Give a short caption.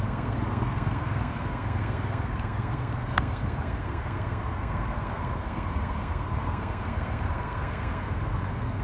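Steady low rumble of an Embraer Legacy 600's twin Rolls-Royce AE 3007 turbofans on final approach, with a faint thin whine above the rumble.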